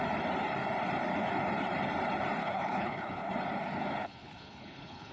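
Waterfall rushing steadily, a continuous roar of falling water. About four seconds in it cuts off suddenly and a much quieter steady rushing noise follows.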